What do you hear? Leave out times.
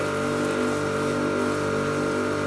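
Ruris Pro Power Jet 1900 pressure washer.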